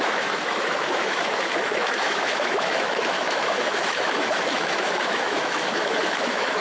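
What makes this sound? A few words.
stream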